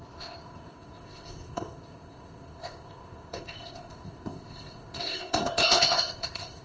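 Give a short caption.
Cats scuffling and swatting on a wooden shelf: scattered light knocks and clinks.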